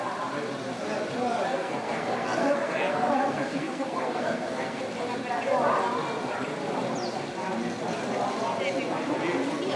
Soundscapes > Urban
Ten minutes at: the Square in the morning
Field recording taken in the square of a small mountain village in the Maritime Alps in Italy, at 10 a.m., when the few people present are shopping in the shop and having breakfast at the bar. In the background, the sound of coffee cups and glasses, people talking, the trickling of a fountain, birds (Italian sparrows, swallows) and the slow flow of quiet life.
mountain, water, breakfast, field-recording, people, fountain, coffee, square